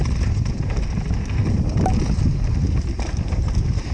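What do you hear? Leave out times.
Trek Session 9.9 29er downhill mountain bike ridden down a rough bike-park trail, heard from a chest-mounted action camera: a steady rolling rumble of tyres and suspension over the ground.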